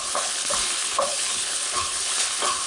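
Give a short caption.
Chopped onion and garlic sizzling in oil in a stainless steel pan while a spatula stirs them, scraping and knocking against the pan bottom.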